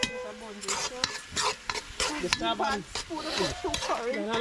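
Metal spoon scraping and knocking against a cast-iron karahi, stirring seasoned meat that sizzles in hot oil. A wavering pitched sound comes in behind it during the second half.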